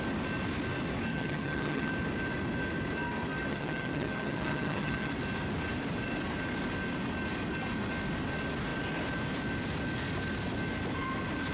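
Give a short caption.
Union Pacific freight train's covered hopper cars rolling past a grade crossing: a steady rumble and clatter of wheels on rail, with a steady high tone over it.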